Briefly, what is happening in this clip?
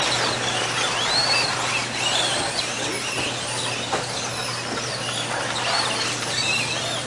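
Several radio-controlled off-road cars racing on a dirt track, their motors and gears whining up and down in quick rising and falling sweeps as they speed up and slow for the turns, over a steady low hum.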